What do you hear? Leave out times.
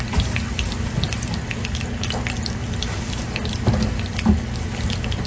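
Kitchen cooking sounds: faint water sounds over a steady low hum, with a few sharp knocks scattered through.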